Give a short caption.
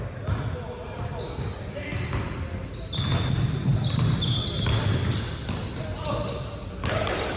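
Basketball bouncing on a hardwood gym floor during play, with players' voices calling out now and then, all echoing in a large hall.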